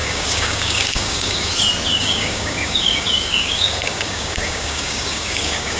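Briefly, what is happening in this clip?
Small clicks and taps of hands handling a battery and its wire contacts on a wooden table, with faint bird chirps in the background.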